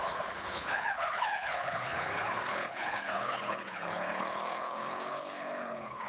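BMW E30 drift car sliding sideways with its tyres squealing and smoking, the engine held high in the revs, its pitch rising and falling as the throttle is worked.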